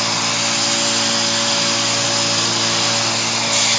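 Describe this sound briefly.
Blade 450X electric RC helicopter in 3D flight: a steady high whine from the motor and drive that holds one pitch.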